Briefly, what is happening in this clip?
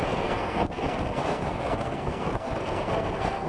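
Heavy wind rushing over a motorcycle-mounted microphone as the motorcycle rides along a cobblestone road, with the engine running underneath and irregular jolts from the cobbles.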